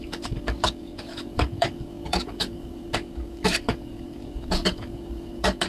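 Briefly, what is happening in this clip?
A metal spoon clinking against a stainless steel pot at irregular intervals as strawberries are scooped out of their soaking water, over a faint steady hum.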